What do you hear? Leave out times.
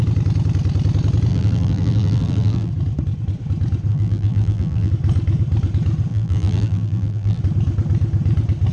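Harley-Davidson Sportster XL1200 Nightster's air-cooled 1200 cc V-twin running at low riding speed with a steady pulsing exhaust beat.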